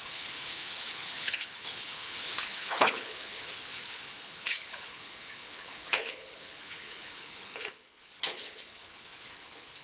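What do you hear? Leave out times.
Scattered clicks and knocks of wires, cable leads and small tools being handled on a workbench.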